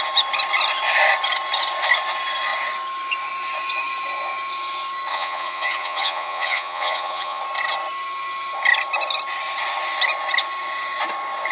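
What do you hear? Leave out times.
Tamiya Mini 4WD brushed motor running submerged in water and oil during break-in, a steady high-pitched whine with irregular scratchy crackling over it. The commutator is wearing in to the round shape of the armature.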